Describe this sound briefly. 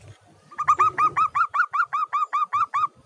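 Zebra dove (perkutut) singing: rapid runs of staccato cooing notes.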